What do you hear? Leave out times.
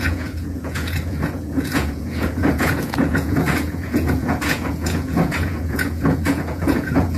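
Beko WTK104121W front-loading washing machine tumbling a wet, absorbent load in the wash phase. The drum motor hums steadily under irregular patter, sloshing and clicks from the wet clothes and water dropping inside the drum.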